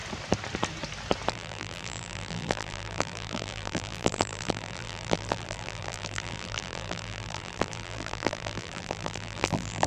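Steady rain falling on leaves and wet ground, a constant hiss with many sharp individual drop hits standing out above it.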